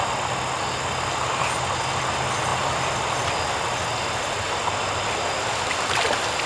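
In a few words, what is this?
fish splash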